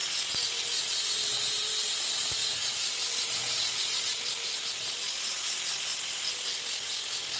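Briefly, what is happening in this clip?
Corded electric drill boring through a steel plate.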